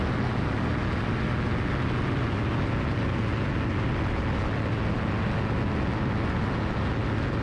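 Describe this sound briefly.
Aerolite 103 ultralight's engine and propeller running steadily at cruise power in flight, an even, unbroken drone.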